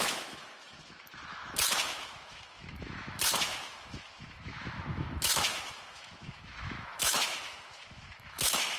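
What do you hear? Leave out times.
Integrally suppressed 7.62×39 AK-47 (Aklys Defense Velociraptor, 9¼-inch barrel) fired in deliberate single shots.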